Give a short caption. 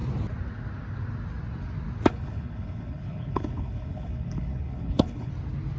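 Tennis balls struck by rackets in a rally.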